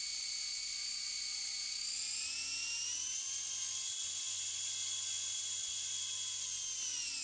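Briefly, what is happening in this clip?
Caliber 120 micro RC helicopter with a brushless main motor spinning up on the bench.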